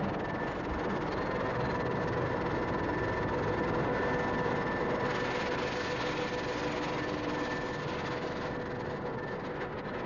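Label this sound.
machinery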